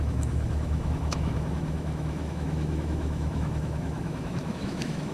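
A boat motor running steadily at low revs, a low hum that weakens near the end. A few faint sharp clicks sound over it.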